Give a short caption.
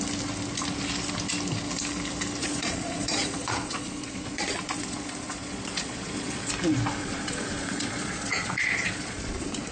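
An egg frying with sliced onions in a non-stick frying pan, sizzling steadily, while a silicone spatula scrapes and taps against the pan as it breaks up and stirs the egg.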